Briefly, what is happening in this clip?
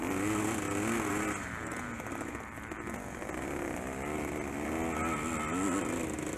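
Motocross bike engine heard from on board during a race, revving hard and rising and falling in pitch as the throttle is worked over the rough track.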